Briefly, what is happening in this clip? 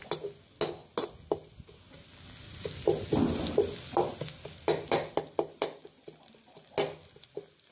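A metal slotted spatula scraping and clacking against a steel wok in irregular strokes, stir-frying garlic and chilies in oil, with a faint sizzle underneath.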